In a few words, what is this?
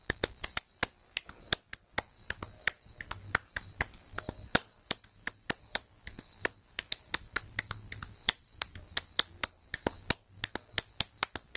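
clicks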